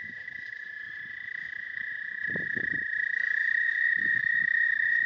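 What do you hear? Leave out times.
Several male toads trilling together in a spring breeding chorus: long, steady, high trills overlapping at slightly different pitches, one caller taking over as another stops.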